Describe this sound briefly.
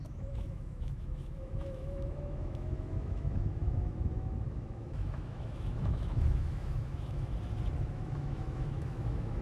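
Car driving along a town road: a steady low rumble of road and wind noise.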